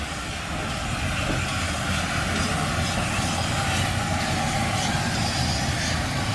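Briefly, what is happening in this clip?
GWR Manor class 4-6-0 steam locomotive No. 7828 Odney Manor running slowly into the station past the microphone.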